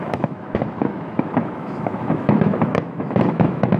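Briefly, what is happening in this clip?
Distant fireworks display: a long run of bangs and crackling.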